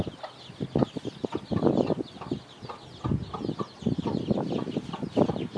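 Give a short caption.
Chickens clucking in irregular short bursts, over a steady, busy high chirping of small birds.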